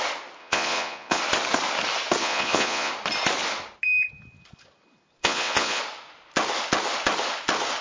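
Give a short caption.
Revolver fired in rapid strings of shots, each crack ringing out with a short echo.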